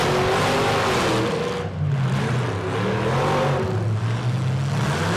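Demolition derby pickup truck engine revving up and down, with a dense roar of noise underneath and a short lull about two seconds in.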